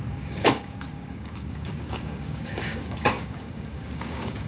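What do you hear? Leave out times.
A person eating rice with the fingers: close-up chewing and mouth-smacking sounds.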